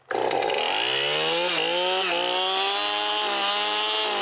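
A two-stroke Stihl Farm Boss chainsaw starts suddenly about a third of a second in and revs up over the first second. It then holds steady at high speed.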